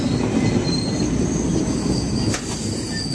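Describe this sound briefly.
Amtrak passenger train pulling through the station.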